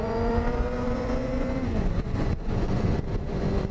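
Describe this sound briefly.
Suzuki GSX-R sport bike's inline-four engine accelerating through the gears.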